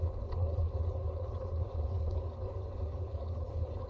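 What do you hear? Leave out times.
Steady low rumble of riding a bicycle: wind and road noise on the microphone.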